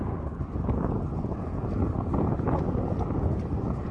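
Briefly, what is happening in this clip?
Wind buffeting the microphone: a steady low rushing rumble with a few faint ticks.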